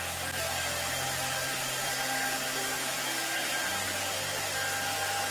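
Handheld hair dryer running with a steady blowing hiss, switched on at the start and cut off near the end.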